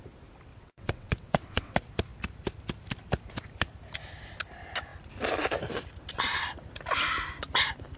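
Close-up eating of cooked clams: many sharp clicks and crunches, several a second, with a few longer noisy stretches in the middle.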